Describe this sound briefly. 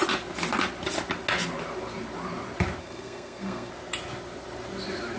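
Seasoned-salt shaker shaken over a skillet.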